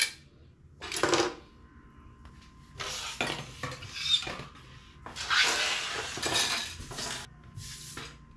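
Hard plastic model-kit runners and parts clattering and rattling as they are handled and set down on a table, in several short bursts.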